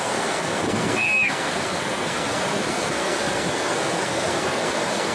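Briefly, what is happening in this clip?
Steady rush of small waves breaking and washing through shallow water.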